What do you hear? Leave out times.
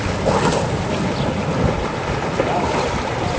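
Asian elephants wading and splashing in a pool.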